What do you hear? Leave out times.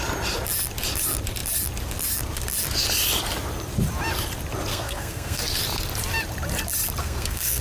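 Geese honking repeatedly in short, irregular calls, over a steady low rumble.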